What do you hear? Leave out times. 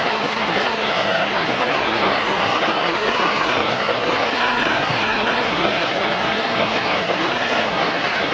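Mountain waterfall of the Yauzlar river rushing steadily over rock: a continuous, even hiss of falling water.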